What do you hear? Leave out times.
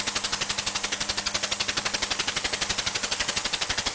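Student-built model steam engine running fast on compressed air, its exhaust port blowing rapid puffs of air in a steady, fast clatter.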